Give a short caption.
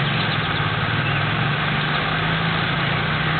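Small ATV (four-wheeler) engine running with a steady hum under a constant hiss.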